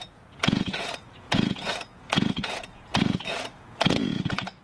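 Husqvarna 395XP chainsaw, a big two-stroke, being pull-started: about six quick yanks on the starter cord, roughly one a second, each a short burst of cranking. The engine does not catch.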